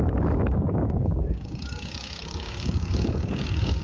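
Go-kart engines running on the track. A loud rumble over the first second and a half drops away, leaving the karts' fainter buzz and wind on the microphone.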